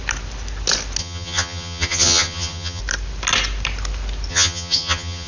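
Go stones clicking as they are set on and taken off a wall-mounted demonstration board: a string of irregular sharp clicks, the louder ones about a second apart.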